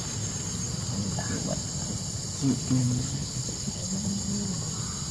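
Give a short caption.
Steady, high-pitched drone of an insect chorus, with a few faint isolated clicks.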